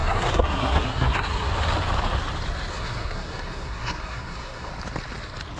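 Car tyres crunching and crackling over snow and ice, with many small cracks over the low drone of the moving car; the crackling gradually fades.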